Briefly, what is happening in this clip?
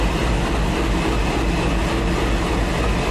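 WDG-3A diesel locomotive engine running with a steady deep hum.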